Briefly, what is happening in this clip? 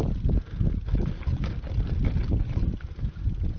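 Mountain bike rolling fast over a dirt singletrack: a steady low rumble of tyres and wind on the microphone.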